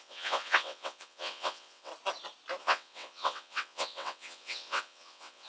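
Runner ducks quacking softly in short, quiet calls, several a second, faint throughout.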